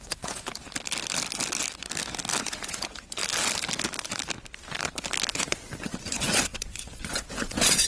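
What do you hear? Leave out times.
Plastic packet of groundbait crinkling and a bag being rummaged through, with irregular rustling and scattered clicks.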